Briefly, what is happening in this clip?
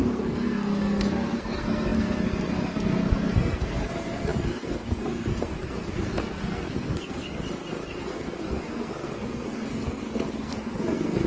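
Wind rumbling on the microphone while moving along the road.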